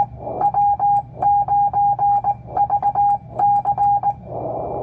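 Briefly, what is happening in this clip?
Morse code CQ call from a home-built 6V6GT crystal-controlled 40-meter transmitter, heard as a steady mid-pitched beep keyed in dots and dashes, with a little chirp. There is a faint click at each key stroke, and noise swells up in the longer pauses between characters.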